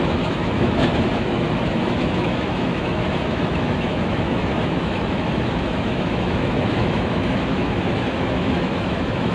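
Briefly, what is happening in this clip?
Intercity coach bus on the move: a steady, unbroken mix of engine and road noise.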